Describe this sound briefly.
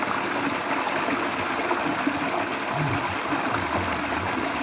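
Shallow rocky mountain stream running over and between boulders: a steady rush and trickle of water.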